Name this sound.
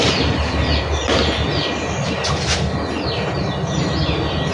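spatula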